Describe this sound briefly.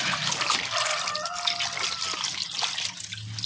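Water splashing and trickling in a metal basin during morning washing.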